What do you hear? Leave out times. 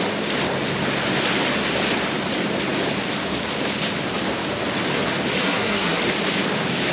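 Boat engine running steadily under way, a low drone under the rush of water along the hull, with wind buffeting the microphone.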